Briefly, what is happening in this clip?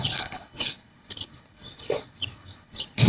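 Hammer striking a knife blade set into a wooden hoof block screwed to a cow's claw, driving the blade through the wood to cut the block away.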